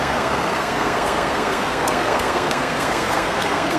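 A steady, even hiss of background noise, with a few faint ticks.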